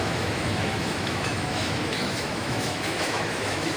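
Steady background din of a busy room, with a few light clicks of metal serving ware.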